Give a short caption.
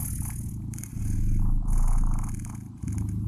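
Blue British Shorthair kittens purring close to the microphone.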